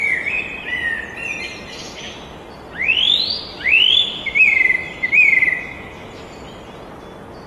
Fläsch, Schweiz - Abendstimmung Nachtigall
Im Hintergrund wird das Rauschen des Rheins von einer Felswand reflektiert.
Vilters-Wangs, Switzerland